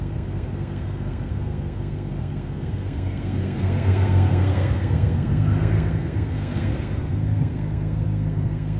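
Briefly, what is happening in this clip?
Car engine and traffic noise while driving.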